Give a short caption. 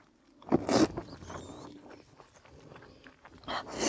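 A person biting and chewing braised oxtail, gnawing the meat off the bone.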